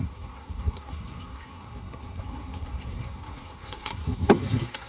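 Water poured from a plastic jug into a bus radiator, splashing and gurgling, with a couple of sharper knocks about four seconds in.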